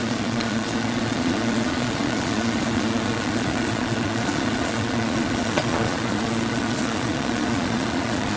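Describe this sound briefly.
Metal hand tools tapping on a welded-up broken bolt in an engine cylinder head: a run of quick, uneven metal taps, with a steady machine hum underneath.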